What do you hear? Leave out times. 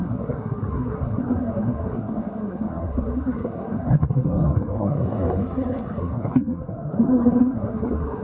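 Steady, muffled underwater rumble of moving water picked up by a camera in its housing, with a few faint clicks.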